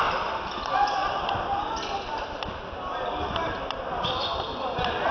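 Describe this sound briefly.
Basketball game in a gym: indistinct chatter and calls from players and spectators, mixed with a ball bouncing on the hardwood court.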